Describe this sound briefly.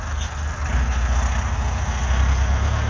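Snowstorm wind buffeting the microphone.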